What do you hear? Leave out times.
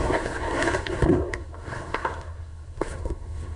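Cardboard shipping box and packaging rustling and scraping as a boxed part is lifted out.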